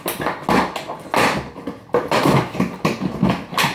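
Cardboard advent calendar box being handled and its door torn open: a run of irregular crinkling and tearing noises, the loudest about two-thirds of a second and one and a half seconds in.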